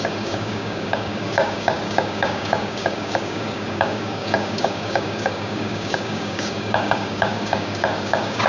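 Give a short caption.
Chef's knife dicing a red onion on a wooden chopping board.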